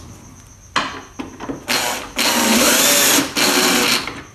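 Cordless drill-driver driving in a screw that holds a washing machine's control panel and dispenser housing. It runs steadily for about a second, then gives a shorter second burst as the screw seats, after a couple of light clicks from setting the bit on the screw.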